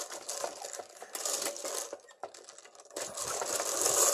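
Plastic bingo balls rattling and clattering inside a hand-cranked toy bingo cage as it is turned. The rattle is continuous, eases a little around the middle and grows louder again near the end.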